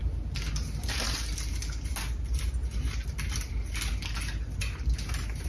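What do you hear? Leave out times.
Soft, irregular scratching and rustling of a small hand tool combing through a ficus ginseng's root ball, loosening soil from the roots, with a few sharper ticks.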